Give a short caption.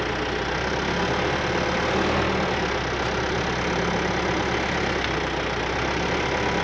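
TYM tractor's diesel engine running steadily while its loader works.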